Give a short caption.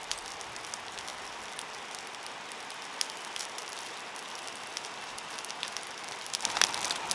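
A heap of dry brush and vine cuttings burning, crackling with many sharp pops.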